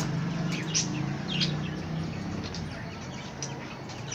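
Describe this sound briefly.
Budgerigars giving faint, scattered short chirps and peeps over a low steady hum.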